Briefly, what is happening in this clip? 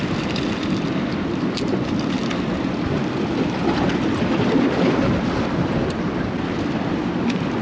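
Steady rushing noise of wind and surf, with a few faint ticks.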